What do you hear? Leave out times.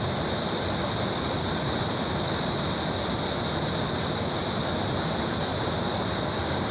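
Crickets chirping in a continuous chorus, an unbroken high trill, over the steady rushing of a river.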